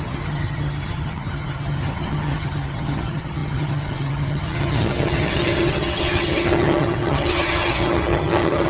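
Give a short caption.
Freight train of lorries on low-floor wagons rolling past close by, a steady rumble of wheels on rail.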